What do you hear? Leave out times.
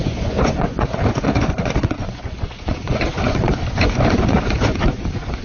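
Bicycle rolling over a bumpy dirt road, heard from a phone in the mesh front basket: a constant low rumble with irregular rattles and knocks as the basket jolts.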